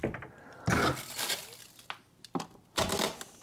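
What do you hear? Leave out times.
A heavy lithium battery lowered by its handles into a chest freezer, knocking against it several times.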